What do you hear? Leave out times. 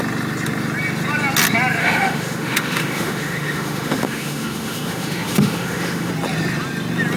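Car engine idling, a steady low hum heard from inside the cabin.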